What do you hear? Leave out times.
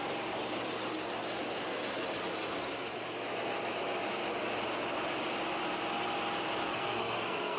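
Kubota turbo-diesel engine and high-pressure pump of a truck-mounted drain jetter running steadily under load, with the hiss of water jetting from a Warthog nozzle on a half-inch hose through a pipe.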